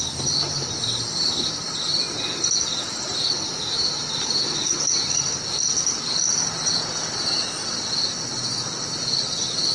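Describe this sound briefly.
Insect chirping steadily at a high pitch, in rapid even pulses.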